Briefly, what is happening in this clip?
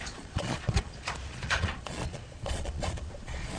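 Paintbrushes on canvas: faint scratchy stroking and dabbing as paint is brushed on, with scattered small taps.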